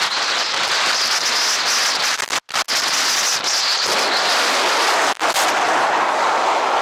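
Steady rushing wind and road noise on a motorcycle-mounted camera at speed, with a few brief cut-outs in the sound.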